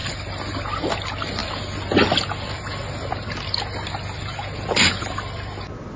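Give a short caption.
A flock of sheep drinking from a water trough, water sloshing and splashing.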